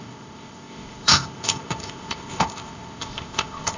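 Tarot cards being handled and shuffled by hand: a few separate light clicks and taps of the cards, the loudest about a second in.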